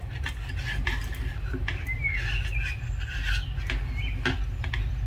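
Thin metal knitting needles clicking and scraping lightly against each other while stitches are bound off: a scattering of faint ticks over a low steady hum.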